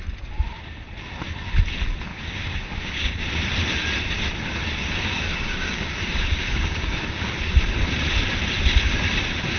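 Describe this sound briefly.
Wind buffeting a riding action camera's microphone, mixed with mountain bike tyres rolling fast over a loose gravel and dirt trail. A low rumble runs under it, with occasional low thumps as the bike hits bumps.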